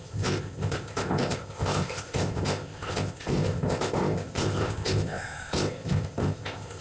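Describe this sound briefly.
Metal ballast cover of a fluorescent ceiling fixture being pushed back up into place. It knocks, clatters and scrapes against the fixture housing in a run of sharp clicks as it is worked into its clips.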